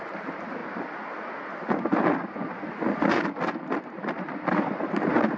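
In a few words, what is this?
wind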